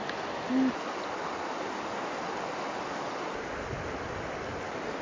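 Steady rushing of a fast-flowing river, an even hiss with no rhythm, with a brief low rumble a little past the middle.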